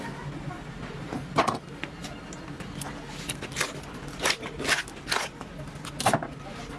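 A knife cutting and scraping through the thick skin and flesh of a giant ocean sunfish: a series of short scrapes, one about one and a half seconds in, a quick run in the middle and another near the end, over a steady background hum.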